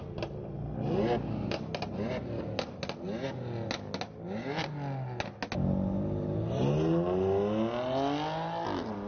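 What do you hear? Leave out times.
A BMW sports car's engine with a loud aftermarket exhaust revving and accelerating, its pitch rising and falling several times.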